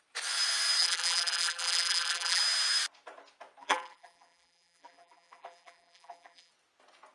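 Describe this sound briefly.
A cordless drill driving screws into the plywood base of a crosscut sled.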